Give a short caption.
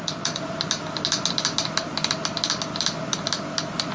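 Long fingernails tapping rapidly on the clear plastic back of a glitter-filled hairbrush, in fast, dense clicks.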